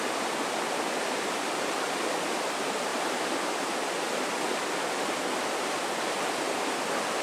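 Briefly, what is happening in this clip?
Swift river rapids rushing steadily over rocks, a constant even roar of whitewater.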